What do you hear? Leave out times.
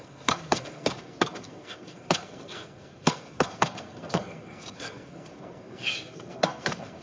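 Boxing-glove punches smacking against a training partner's held-up hands.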